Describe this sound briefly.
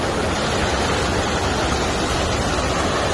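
A waterfall rushing, a steady, unbroken roar of falling water.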